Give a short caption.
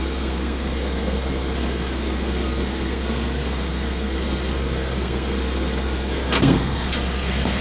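Ambulance engine idling with a steady low hum, broken by several loud door thumps and slams.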